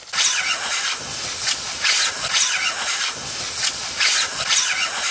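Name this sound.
knurled handle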